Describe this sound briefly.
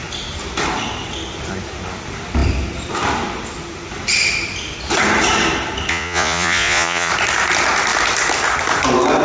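A squash rally.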